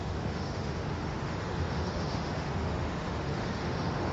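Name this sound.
bird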